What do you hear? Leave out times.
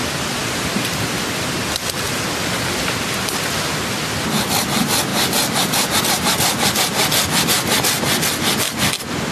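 River water rushing steadily.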